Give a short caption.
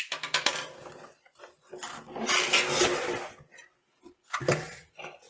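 Cardboard shipping box being slit open with a utility knife and unpacked: sharp clicks and knocks of cardboard and knife.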